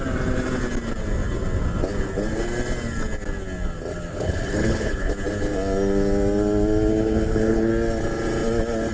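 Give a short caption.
Yamaha RX-King's single-cylinder two-stroke engine through a B2M aftermarket racing exhaust, heard from the saddle while riding.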